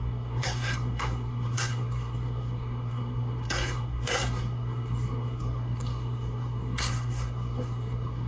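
A metal serving utensil clinking against a pot and dishes as grits are dished out: about six sharp clinks at uneven intervals, the loudest about four seconds in, over a steady low hum.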